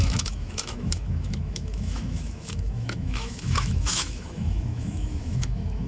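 Handling noise from a camera rubbing against clothing as it is carried: low rumbling thumps and fabric rustle with scattered sharp clicks.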